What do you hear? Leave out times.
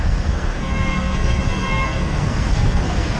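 City street traffic heard from a moving bicycle: a steady low rumble of engines and road noise.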